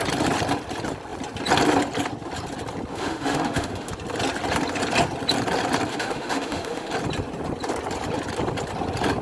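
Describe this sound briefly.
The 250 cc single-cylinder two-stroke engine of a 1967 Pannonia P10 motorcycle, running as the bike is ridden along, with a fast rattling buzz whose loudness swells and dips.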